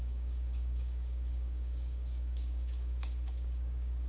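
A steady low hum, with a few faint rustles and one sharp click about three seconds in.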